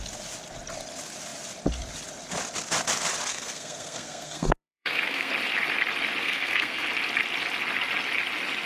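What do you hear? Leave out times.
Chicken thighs and drumsticks sizzling skin side down in hot oil in a frying pan. There are a few soft thuds as pieces go into the pan.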